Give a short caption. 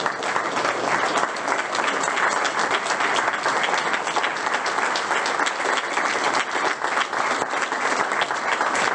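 Audience applauding: many people clapping steadily.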